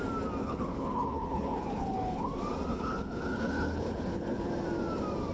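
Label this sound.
siren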